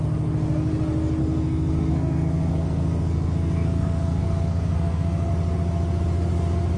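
Alexander Dennis Enviro400 (E40D) bus's diesel engine running under load, heard from inside the bus. It is a loud, steady drone whose pitch rises slowly as the bus gathers speed, and the uploader finds it unusually loud for an E400.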